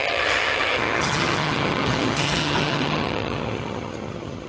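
Volleyball knocks echoing around a large sports hall: a few scattered hits, then one loud, sharp smack of a ball being struck near the end, in time with the receiving team standing ready for the serve.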